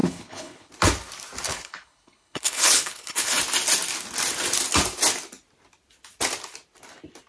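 Packaging being handled: a series of sharp knocks and clicks, with a longer stretch of rustling and crinkling from about two and a half to five and a half seconds in.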